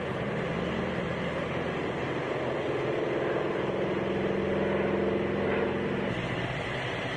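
Single-engine propeller aerobatic plane's piston engine droning overhead during smoke-trailing manoeuvres. It grows louder and a little higher in pitch partway through, and its tone changes abruptly about six seconds in.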